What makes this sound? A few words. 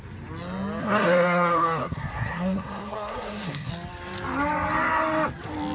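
cattle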